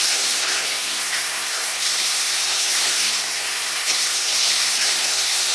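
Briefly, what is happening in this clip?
Bathroom tap running into a sink while a face is rinsed of foaming cleanser.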